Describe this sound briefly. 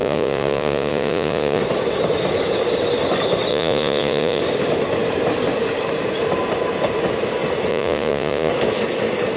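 Express train's passenger coaches rushing past at speed: a steady roar of steel wheels on rail with clickety-clack over the rail joints.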